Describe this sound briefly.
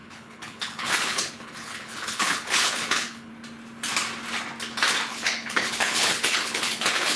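Dishes, pots and cutlery clattering as they are handled at a kitchen sink.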